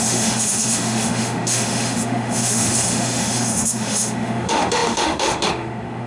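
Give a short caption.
Dry rice grains being stirred and scraped with a silicone spatula in a hot stainless steel pot as they toast in oil, a continuous scratchy rustle with small clicks.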